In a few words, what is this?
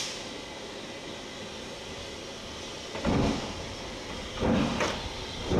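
steam locomotive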